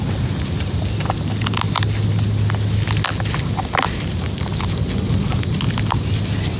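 A few scattered faint snaps and rustles as clumps of white oyster mushroom are pulled and broken off a rotting log by gloved hands, over a low steady hum.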